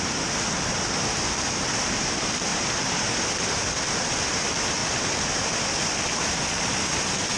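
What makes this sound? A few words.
river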